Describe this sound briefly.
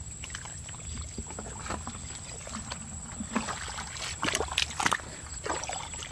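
Wet mud squelching and shallow water sloshing as hands dig and grope through a muddy pool.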